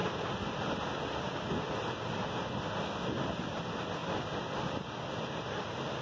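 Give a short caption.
Waterfall plunging into a rock pool: a steady, loud rush of falling water.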